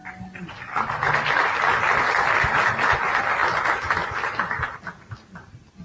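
Audience applauding: clapping builds about a second in, holds for about four seconds, then thins out to scattered claps.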